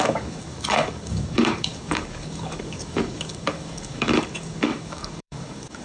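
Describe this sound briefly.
Close-miked chewing of hard chalk with clay paste: irregular crisp crunches and bites.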